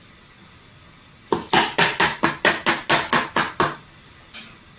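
A hand-mixer beater knocked rapidly against the mixing bowl to shake off wet, sticky dough: about a dozen sharp taps at roughly five a second, then two more single knocks near the end.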